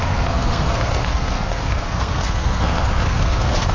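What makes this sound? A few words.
rain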